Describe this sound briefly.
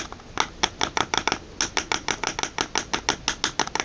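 Flat clay blade chopping soft green polymer clay against a wooden tabletop.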